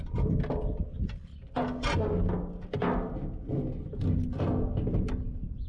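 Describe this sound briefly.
Knocks, clanks and scrapes of a sheet-metal tractor dash panel being lifted and set into place by hand, some with a short metallic ring.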